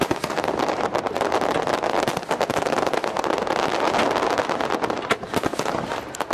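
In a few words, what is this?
fireworks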